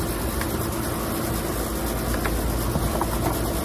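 Air-conditioner condensing unit running: a steady hum of compressor and condenser fan. A few faint ticks from the manifold and hoses being handled.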